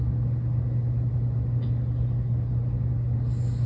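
A steady low hum, with a faint click about two seconds in and a brief faint rustle near the end as a mask is pulled over the head.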